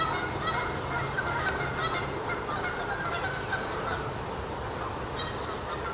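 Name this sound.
bird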